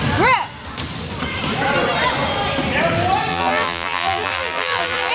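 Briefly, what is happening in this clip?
Youth basketball game on a hardwood gym floor: a ball bouncing, sneakers squeaking and thudding on the court, and players and onlookers calling out in the echoing hall.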